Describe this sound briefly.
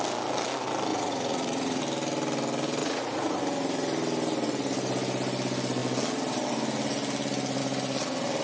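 Suzuki GSX400F four-cylinder motorcycle engine in a race mower, running with its speed rising and falling repeatedly as the throttle is worked.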